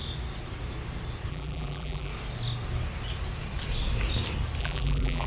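A steady, high-pitched insect chorus of crickets trilling, over a low rumble. Faint footsteps on the concrete path come in near the end.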